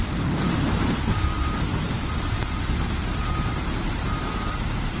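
Railway track-maintenance machine's engine running with a steady low rumble, while a warning beeper sounds about once a second, each beep about half a second long.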